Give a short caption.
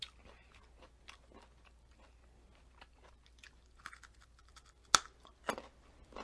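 Close-up chewing and crunching of crunchy food, a raw baby carrot and breaded asparagus, in a steady run of small crunches.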